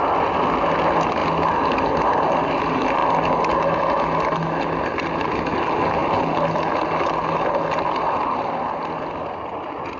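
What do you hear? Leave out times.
Model railway train, a model Black 5 locomotive hauling coaches, rolling along the track, heard from aboard one of the coaches: a steady rolling noise of wheels on rail. It builds as the train pulls away from the platform and gathers speed.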